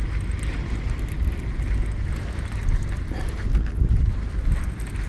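Wind buffeting the camera microphone: a steady low rumble, with faint scattered ticks above it.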